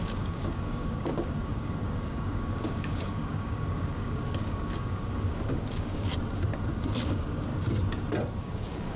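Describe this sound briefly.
Eggs and diced vegetables sizzling on a flat-top griddle, with occasional clicks and scrapes of a metal spatula, over a steady low kitchen hum.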